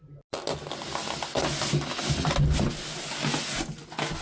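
Plastic packaging and polystyrene foam being handled: a dense rustling and crinkling with many sharp clicks and knocks, starting about half a second in.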